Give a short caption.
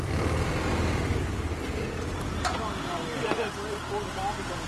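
Off-road Jeep engines running at low revs as the Jeeps crawl slowly over rocks and stumps, with people talking indistinctly alongside.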